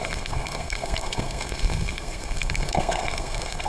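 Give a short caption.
Underwater sound of a shallow coral reef heard through an action camera's waterproof housing: a steady hiss with many scattered faint clicks and occasional muffled swishes of water.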